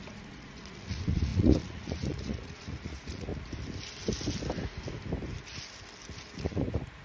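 Irregular low rumbles and bumps of noise on the phone's microphone, starting about a second in and loudest soon after.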